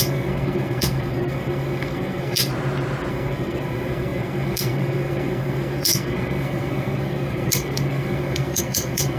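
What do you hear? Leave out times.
Poker chips clicking against one another as they are picked up, counted out and stacked by hand: sharp, irregular clicks, with a quick run of several together, over a faint steady hum.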